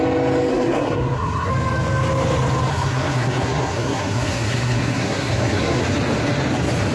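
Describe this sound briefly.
Canadian Pacific diesel freight locomotives sound their horn in two long blasts.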